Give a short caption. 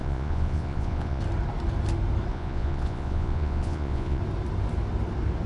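Interior sound of a Class 156 Super Sprinter diesel multiple unit under way: the steady low rumble of its underfloor diesel engine and wheels running on the rails.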